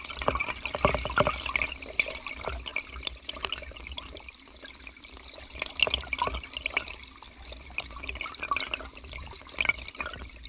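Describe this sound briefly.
Shallow river current flowing over cobbles, heard from a camera under the water: an uneven gurgling with many small pops and crackles, swelling louder now and then over a low rumble.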